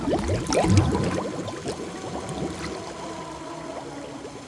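Air bubbles gurgling up through bath water from a sinking metal egg: a thick flurry of small bubbles in the first second or so, thinning out and fading away.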